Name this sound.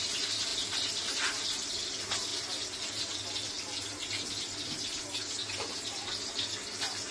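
running water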